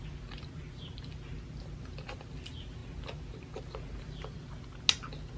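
A child eating saucy noodles close to the microphone: she sucks in noodles and chews, with scattered wet mouth clicks and smacks and one sharp, louder click about four and a half seconds in, over a steady low hum.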